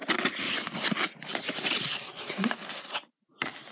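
Cardboard box and the plastic bag around the TV box being handled while unpacking: a run of rustling with many small crackles, stopping for a moment about three seconds in.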